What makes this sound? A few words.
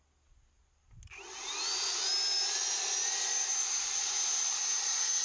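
leaf blower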